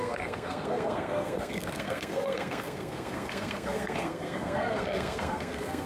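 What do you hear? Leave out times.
Murmur of people talking across an outdoor petanque ground, steady and at a distance.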